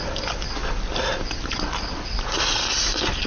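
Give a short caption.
Close-miked eating of spicy instant noodles.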